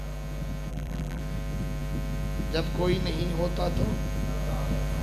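Steady electrical mains hum carried on the microphone and sound system, with a man's voice breaking in briefly about two seconds in.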